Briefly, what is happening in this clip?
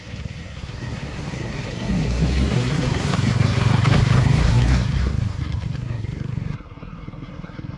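Motorcycle engine running through a series of edited clips.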